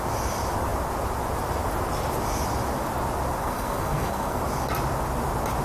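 Steady low background noise with a faint high chirp repeating about every two seconds and one sharp click late on.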